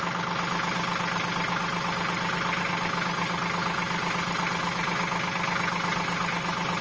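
Tractor engine idling steadily, heard close from the operator's seat.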